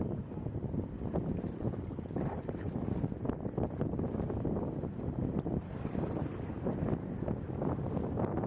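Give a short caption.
Wind buffeting the microphone on open sea, with water washing and splashing around small boats.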